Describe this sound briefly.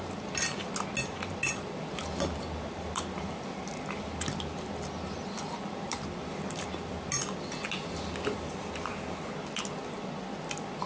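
A person chewing a mouthful of pulled-pork poutine close to the microphone. Short clicks are scattered throughout, from a metal fork tapping and scraping on the plate.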